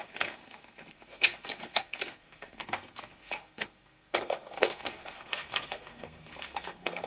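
Light clicks, taps and paper rustling from small die-cut cardstock pieces being picked out and handled by hand, in two scattered bursts with a quieter spell between.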